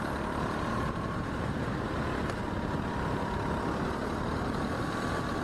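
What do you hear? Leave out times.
Go-kart engine heard from on board at racing speed, its pitch rising and falling as the kart accelerates out of corners and slows into them, over a steady rush of noise.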